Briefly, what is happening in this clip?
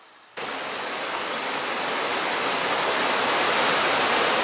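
Waterfall: the rush of falling water.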